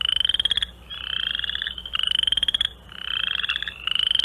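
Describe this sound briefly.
Several chorus frogs calling, each call a short rising trill like a finger drawn along the teeth of a comb. The calls come one after another, often overlapping, with a steady low hum beneath.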